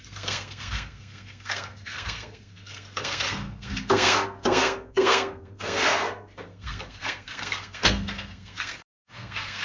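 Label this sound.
plastering trowel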